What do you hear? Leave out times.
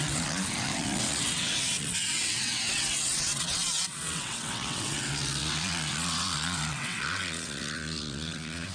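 Several motocross bikes' engines revving hard, one after another, their pitch rising and falling as they race up to a jump and take it.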